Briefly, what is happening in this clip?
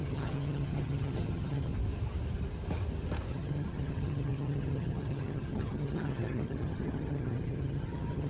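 Heritage passenger train running along the line, heard from an open carriage window: a steady low rumble of wheels on rail with rushing air, and a few sharp clicks over rail joints.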